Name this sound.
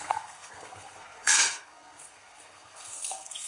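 spatula in pan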